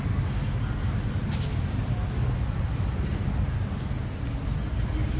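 Insects chirring steadily and high-pitched, over a low rumble, with one faint click about a second in.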